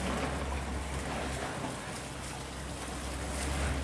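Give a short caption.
Construction machinery running: a steady low engine drone under a rushing hiss, with scattered knocks and clatters.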